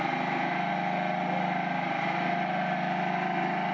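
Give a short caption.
Small engine running steadily at high speed, its pitch holding level, with no break in the sound.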